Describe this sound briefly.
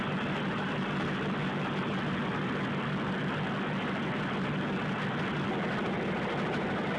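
Rotary printing press running steadily at full speed, a loud continuous machine noise with a steady low hum underneath.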